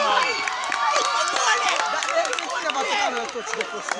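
Several voices of a football crowd shouting and calling over one another, with scattered sharp clicks among them.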